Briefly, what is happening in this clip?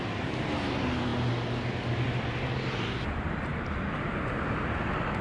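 City street traffic noise: a steady rush of passing vehicles.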